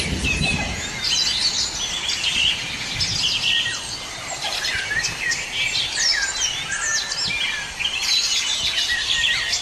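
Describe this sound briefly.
Dense chorus of many forest birds calling at once: overlapping chirps, whistles and short trills.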